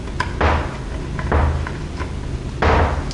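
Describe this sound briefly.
Airsoft gearbox parts and tools being handled and set down.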